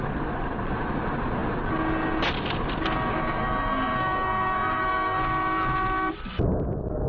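Car horn held for about three seconds over road noise inside a moving car, cutting off abruptly, followed by a sudden knock near the end.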